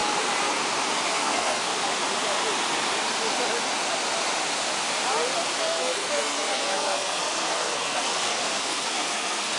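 Waterfall: a steady, dense rush of heavy falling water.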